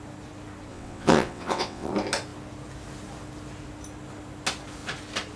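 Several short, sharp clicks and knocks in two small clusters, one about a second in and another near the middle, over a steady low hum.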